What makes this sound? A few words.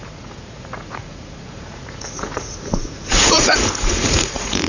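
clothing rustle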